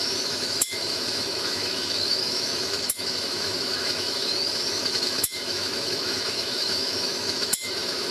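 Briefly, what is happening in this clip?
A repeating high-voltage capacitor discharge: a whine rising in pitch as the capacitor charges.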